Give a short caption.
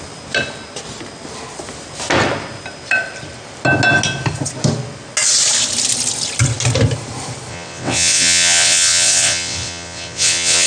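Kitchen tap running in three short spells.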